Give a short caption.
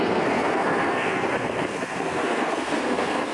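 Skis running and scraping over groomed snow during a downhill run, with wind rushing over the microphone.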